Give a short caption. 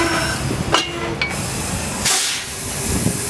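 Pacific Electric Red Car trolley coming to a stop.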